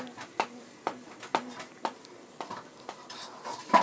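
Irregular light clicks and taps, about two a second, from a drawing compass being handled and its setting adjusted against paper, with one louder click near the end.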